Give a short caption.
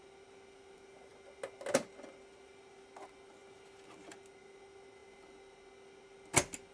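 Plastic clicks and knocks of a 3.5-inch floppy disk being handled and pushed into an Apple 3.5 Drive (A9M0106).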